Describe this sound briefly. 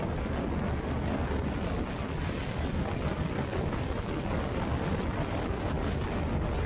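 Wind rushing over the microphone over the steady drone of a Yamaha NMAX scooter's single-cylinder engine, which is fitted with an RS8 CVT set and running at a constant road speed.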